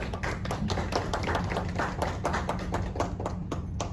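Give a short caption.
A small audience applauding: a handful of people clapping.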